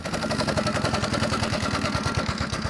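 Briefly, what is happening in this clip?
Single-cylinder diesel engine of a pump set firing with a fast, even chug.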